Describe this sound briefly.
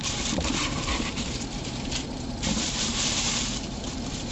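Packaging rustling as hands rummage through the bottom of a box, in a few separate patches.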